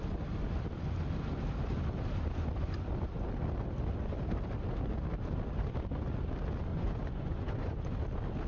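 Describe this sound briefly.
Steady wind noise rushing over the microphone of a camera on a racing bicycle, loud and unbroken, heaviest in the low end.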